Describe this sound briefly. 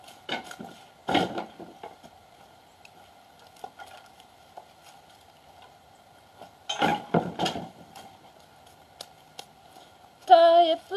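Kindling being chopped on a chopping block.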